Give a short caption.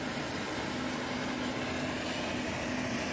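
Oxy-fuel gas torch burning with a steady hiss as its flame heats the steel pickaxe head for hardening.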